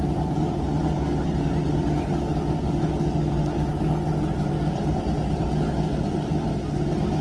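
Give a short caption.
Drag-racing motorcycle engines idling steadily.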